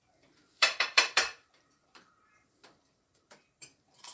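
Metal cookware clinking: three quick sharp knocks of utensil against a wok about a second in, then a few faint ticks. A steady rush of noise starts near the end.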